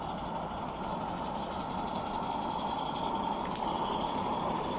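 A train of 16mm-scale garden railway wagons rolling past on the track, their small metal wheels making a steady rumble and clatter on the rails, with a single sharp click a little under four seconds in.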